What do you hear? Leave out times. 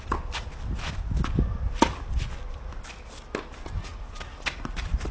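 Tennis rally: sharp pops of racquets striking the ball.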